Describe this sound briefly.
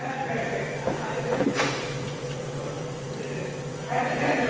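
Hands working small electrical wire connectors.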